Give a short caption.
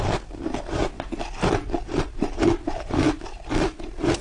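Crunching and chewing of frozen passion-fruit foam ice, bitten off a large slab: a dense, continuous run of sharp crackling crunches.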